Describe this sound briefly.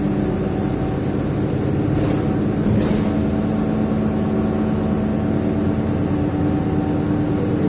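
Inside an Alexander Dennis Enviro 300 single-deck bus under way: a steady engine and drivetrain hum with a faint high whine.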